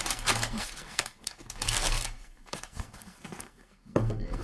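Black foil trading-card packs crinkling and rustling as they are pulled from their box and handled, busiest in the first two seconds and then dying away.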